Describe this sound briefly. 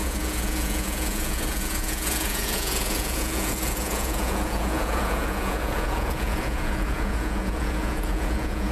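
Steady low rumble of engine and tyre noise from a car driving at speed on a highway, heard from inside the cabin.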